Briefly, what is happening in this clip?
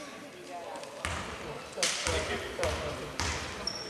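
Basketball game sounds in a large, echoing sports hall: a basketball bouncing on the wooden court, sneakers squeaking, and players' indistinct voices and calls.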